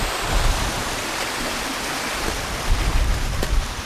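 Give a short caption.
Steady rushing hiss of a small mountain stream running over rocks, with strong wind rumbling and buffeting on the microphone in gusts.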